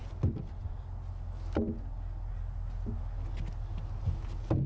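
Heavy wooden knocks from cedar cants being shifted by hand, about five sharp, unevenly spaced thumps of wood on wood, over a steady low hum.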